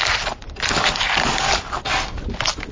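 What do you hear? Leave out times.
A paper food wrapper crinkles and rustles as it is handled.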